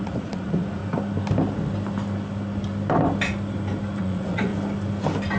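Kitchen knife cutting pork fat into chunks on a wooden cutting board: irregular knocks of the blade hitting the board, the loudest about three seconds in.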